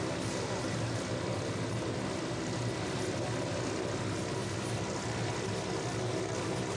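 Hughes OH-6 Loach and Bell UH-1H Huey helicopters running on the ground with their rotors turning: a steady turbine and rotor noise that holds level throughout.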